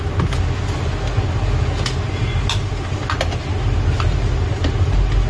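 Scattered plastic clicks and taps as the battery is taken out of a Compaq laptop's plastic case and a plastic pry tool works at it, about six in all, the sharpest near two and a half seconds in, over a steady low hum.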